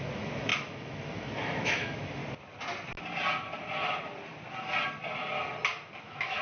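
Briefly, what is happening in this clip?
Steady rush of gas burner flames under large aluminium cooking pots.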